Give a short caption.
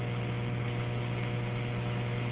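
Low steady electrical hum with faint hiss from a recorded fire radio channel, idle between transmissions.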